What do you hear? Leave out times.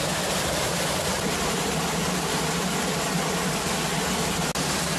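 Water running steadily through a concrete farm drainage channel, a constant even rush.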